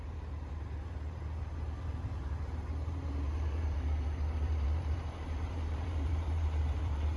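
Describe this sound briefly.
Passing diesel semi trucks rumble.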